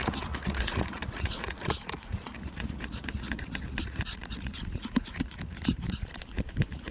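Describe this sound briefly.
Jolting and scuffing noise from a 360° camera moving low along the ground with a walking Yorkshire terrier: dense, irregular knocks and rubbing.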